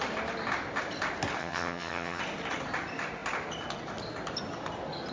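Table tennis rally: a quick, irregular series of sharp clicks as the ball strikes the rackets and bounces on the table, over the steady murmur of a crowded hall.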